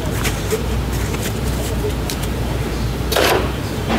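Baseball trading cards being handled: a few faint light ticks, then a brief louder double slide or rustle of card against card about three and a half seconds in.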